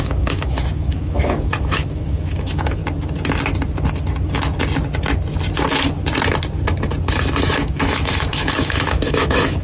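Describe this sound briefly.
Origami paper being folded and creased by hand.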